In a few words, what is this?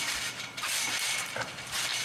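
trampoline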